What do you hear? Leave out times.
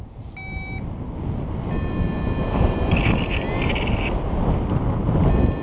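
Strong wind buffeting the microphone of a camera on a paraglider in flight, a loud, steady low rumble.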